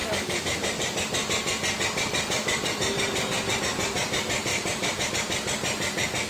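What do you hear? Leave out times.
Power unit of a hydraulic truck-tyre changer running with a steady, even pulse.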